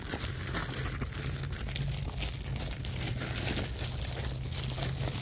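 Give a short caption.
Grass blades rustling and crackling right against the microphone, a scatter of small crackles over a low steady hum.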